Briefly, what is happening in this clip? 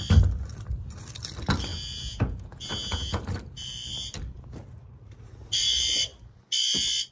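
Fire alarm horns sounding the temporal-three evacuation pattern.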